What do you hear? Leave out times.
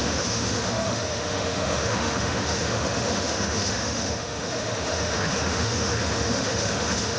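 Portable drum concrete mixer's engine running steadily as it mixes concrete.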